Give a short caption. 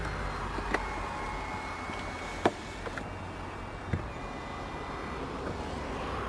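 2023 Porsche 911 Turbo S Convertible's power soft top operating.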